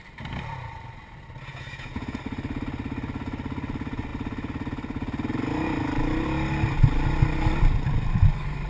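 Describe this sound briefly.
Dirt bike engine riding single-track trail.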